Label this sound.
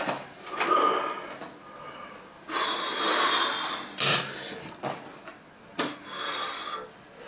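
breathing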